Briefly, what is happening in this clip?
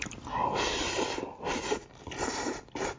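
Close-miked eating of jjapaghetti black-bean sauce noodles: constant wet chewing and smacking.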